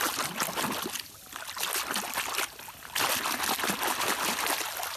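Water splashing and sloshing as a hand swishes and scrubs a muddy plastic toy motorcycle in a pond to wash the mud off. The splashing comes in bouts with short pauses.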